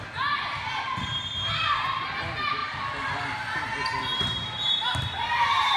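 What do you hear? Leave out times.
A volleyball being struck during a rally in a gym.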